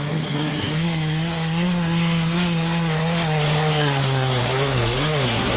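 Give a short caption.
Light limited super stock pulling tractor's engine revving under full throttle through a pull.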